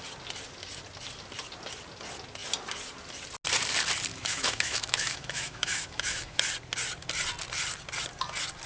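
Green papaya being shredded with a serrated julienne peeler: quick repeated scraping strokes as the blade rasps thin strips off the firm fruit. The strokes pause briefly about three and a half seconds in, then come back louder and faster.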